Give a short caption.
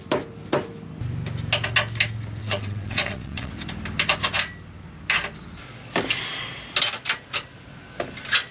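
Hammer knocks on the steel front suspension parts of a truck.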